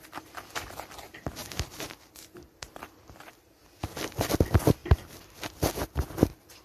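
Irregular scattered clicks and knocks of background noise, sparse around the middle and bunched together about four to six seconds in.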